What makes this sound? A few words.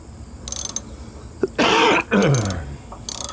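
ratchet wrench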